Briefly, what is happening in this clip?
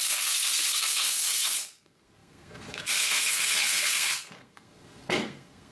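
Compressed-air blow gun blowing out a lathe's tool-rest banjo.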